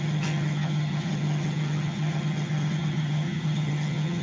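A machine motor running steadily with a low hum and a hiss. It starts abruptly just after the beginning.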